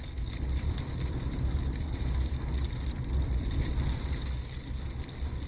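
Strong wind buffeting the motorhome: a heavy, low rumble that rises and falls in irregular gusts.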